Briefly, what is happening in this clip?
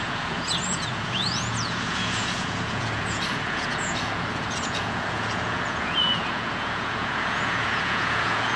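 Steady hum of street traffic with a few short, sharp bird chirps.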